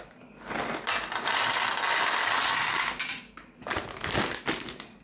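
Paper candy pouch crinkling, then a stream of small hard-shelled candies pouring into a metal tin as a dense rattle lasting about two seconds, followed by a few scattered clicks.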